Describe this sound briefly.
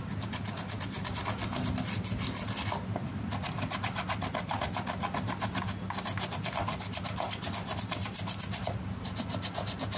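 Pressed eyeshadow powder being scraped and crushed out of its palette pans with a small stick.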